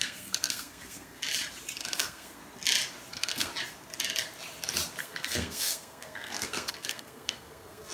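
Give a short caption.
Cats licking at a Ciao Churu lickable-treat packet.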